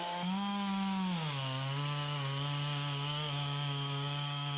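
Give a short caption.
Chainsaw running steadily under load in a chainsaw mill, ripping lengthwise through a white oak log to cut a slab.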